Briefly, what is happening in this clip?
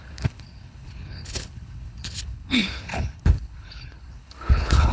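Crickets chirping steadily in the background, with a woman's short falling vocal sounds now and then as she exercises on the steps.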